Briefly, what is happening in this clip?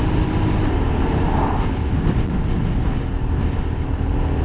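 Motorcycle running at a steady cruising speed, its engine hum under a constant heavy rush of wind and road noise.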